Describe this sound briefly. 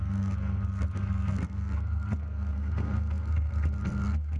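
Outboard engine of a J Hydro racing hydroplane running hard at a steady pitch during a race, heard from onboard, with water and wind rushing past the hull.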